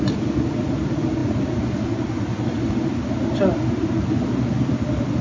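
Steady low background hum. A faint voice is heard briefly about three and a half seconds in.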